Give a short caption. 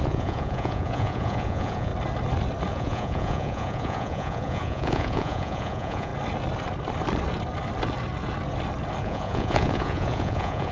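Steady rumbling noise of a moving vehicle.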